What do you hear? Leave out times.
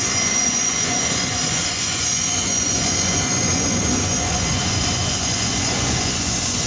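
Gulfstream business jet turbofan engines running at taxi power: a steady whine with several high held tones over the rumble.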